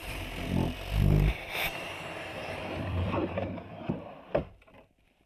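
Wooden floorboards heard through a contact microphone resting on them: deep thumps and rumbles from movement on the floor, loudest about a second in. Two sharp knocks come about three and a half seconds in, then the sound fades out.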